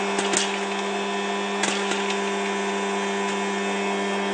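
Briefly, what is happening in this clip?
Electric hot-air popcorn popper running, its fan and heater giving a loud, steady hum.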